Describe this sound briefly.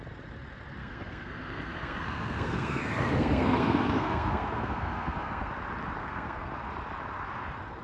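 Jet airliner's engines heard across the airfield.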